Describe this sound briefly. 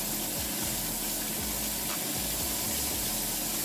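Breaded chicken strips shallow-frying in a pan of hot oil: a steady sizzle with scattered small crackles.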